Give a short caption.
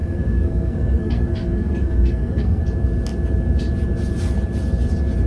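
Steady low room rumble with a faint constant hum, and soft, scattered rustles and small ticks as fingers pull and work strands of a braid.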